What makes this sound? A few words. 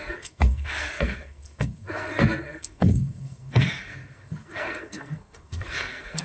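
footsteps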